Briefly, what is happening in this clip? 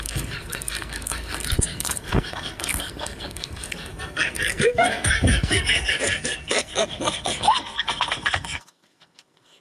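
A person laughing and chuckling, with scattered short clicks and knocks.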